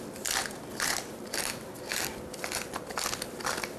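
Wooden pepper mill grinding black peppercorns, twisted by hand in a series of short grinding strokes, about two a second.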